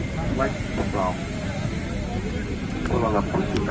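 Steady airliner cabin noise, a constant low rushing hum, under passengers' voices talking in the cabin about a second in and again near the end.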